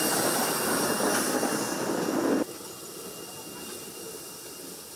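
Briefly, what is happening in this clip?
Steam locomotive NM25 running slowly and passing close by, with steam hissing from its cylinder drain cocks. The hiss grows steadily louder as it approaches.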